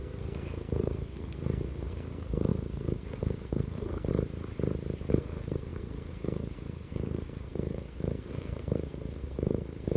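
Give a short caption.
Orange tabby cat purring steadily as it is stroked on the head: a quiet, low rumble.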